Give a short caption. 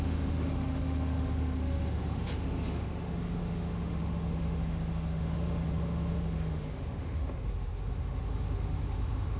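The air-cooled Deutz V10 diesel of a 1978 Magirus Deutz 310D22 truck pulling on the road, heard from inside the cab.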